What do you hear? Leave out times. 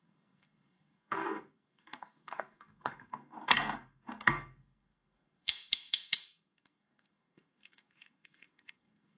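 Small plastic bottles and caps being handled: knocks and rustles of plastic against plastic and the table.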